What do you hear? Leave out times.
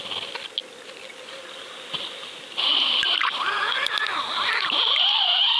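Water rushing and scraping against an underwater camera housing as it is hauled up on a fishing line.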